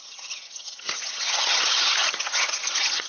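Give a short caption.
Dry pine needles and dead leaves rustling and crackling.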